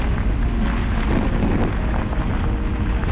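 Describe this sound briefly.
Wind buffeting an action camera's microphone on a moving mountain bike, over the crunch and rattle of knobby tyres rolling on loose gravel.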